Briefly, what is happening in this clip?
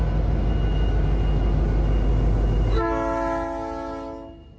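Norfolk Southern diesel locomotive passing close by with a heavy engine rumble, its freight cars following.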